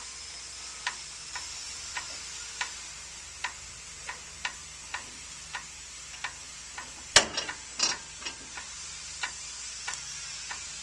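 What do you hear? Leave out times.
Pneumatic nail guns firing over and over.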